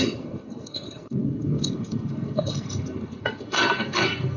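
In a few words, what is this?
glass lid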